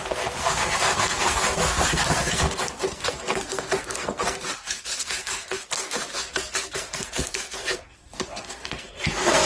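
Rustling and crinkling of a rolled diamond painting canvas and its plastic cover being unrolled and flattened out by hand. It is busiest for the first several seconds, then quieter, with one short burst of rustling near the end.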